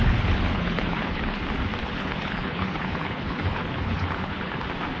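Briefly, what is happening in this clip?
Steady hiss of light rain and water dripping on a wet city street, with fine scattered ticks of drops.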